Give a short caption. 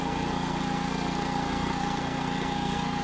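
Engine of a PermaGreen stand-on spreader-sprayer running steadily as it drives across a lawn, with a constant high whine over the engine hum.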